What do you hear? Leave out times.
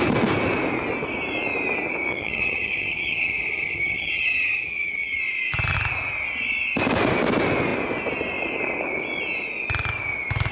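Fireworks display: a dense run of bangs and crackling bursts, overlaid throughout by many short falling whistles from whistling fireworks.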